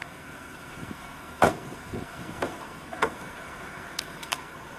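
The side swing-out door of a Chevrolet Express van being handled and opened: a loud latch clunk about one and a half seconds in, followed by several lighter knocks and clicks.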